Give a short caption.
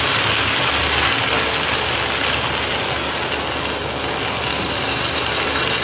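Chicken and vegetable gravy sizzling in a nonstick wok as cornflour slurry is poured in to thicken it and stirred with a wooden spatula.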